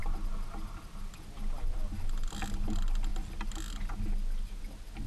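Wind and water noise on a small open fishing boat, a low steady rumble with scattered light knocks against the boat, and two short rushes of hiss about two and a half and three and a half seconds in while a fish is netted over the side.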